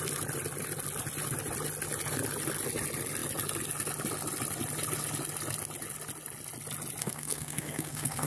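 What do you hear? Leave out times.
Water pouring from a standpipe spout in a steady stream into a plastic bucket, splashing into the water as the bucket fills.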